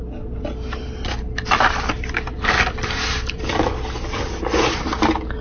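Carded Hot Wheels cars being handled and pulled from a cardboard shipping case: irregular rustling and scraping of plastic blister packs and cardboard, picking up a couple of seconds in.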